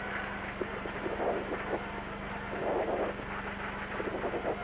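Rally car's engine and drivetrain heard from inside the cabin, running hard with a high whine that follows the revs. The revs sag as the car slows, then jump up sharply with a downshift about four seconds in.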